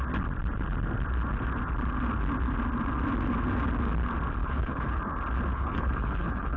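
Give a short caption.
Wheels of a downhill gravity-racing board rolling fast on wet asphalt, with wind rushing over the microphone: a steady, loud roar over a low rumble.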